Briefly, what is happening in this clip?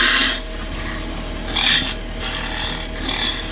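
Wood lathe running with a steady motor whine while a hand-held hollowing tool cuts the inside of a spinning wooden vessel. The cutting gives irregular bursts of scraping and hissing as the tool bites in and eases off.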